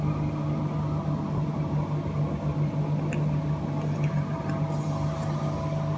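Bathroom extractor fan humming steadily, with a faint click about three seconds in.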